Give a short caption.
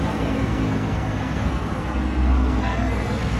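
A Bangkok BTS Skytrain train pulling into the station and braking to a stop. It passes with a loud rush of noise, and its electric motor whine falls in pitch as it slows, leaving a low rumble.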